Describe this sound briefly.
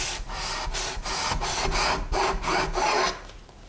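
Hatchet blade slicing through folded denim on a bamboo cutting board.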